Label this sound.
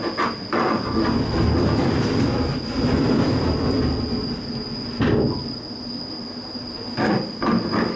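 food handling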